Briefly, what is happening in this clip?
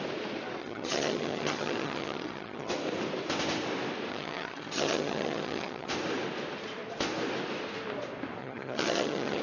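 Gunfire in street combat.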